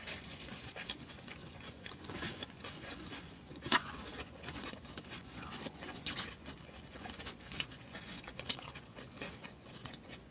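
Paper sandwich wrappers, a napkin and a paper bag being handled: scattered short crinkles and crackles, with soft chewing sounds between them.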